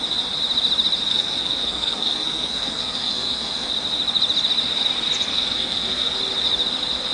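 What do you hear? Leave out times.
Insects trilling in a steady, high-pitched chorus, with a faint low hum beneath.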